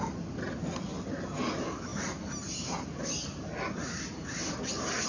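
A troop of long-tailed macaques squealing and screeching in short high calls, coming faster and louder toward the end, over a steady background rumble.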